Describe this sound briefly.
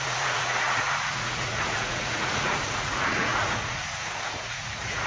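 Skis sliding and scraping on packed snow, coming in swells as the skier moves downhill, with wind rushing over the phone's microphone.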